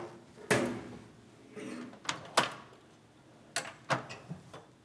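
A handful of sharp clicks and knocks as objects are handled and moved around at a workbench, about six in all, the first with a short ringing tail.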